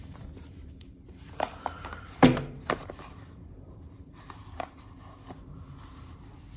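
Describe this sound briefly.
Cardboard product boxes handled with rubber-gloved hands: scattered rustling, sliding and scraping.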